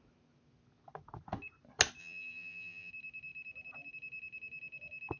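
ANENG ST170 clamp meter's non-contact voltage (NCV) buzzer beeping rapidly and steadily, a high pulsing tone that starts about one and a half seconds in just after a click. It signals that the meter senses a live mains wire.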